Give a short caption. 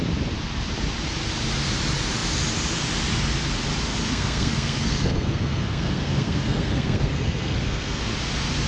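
Steady rushing wind noise on the microphone.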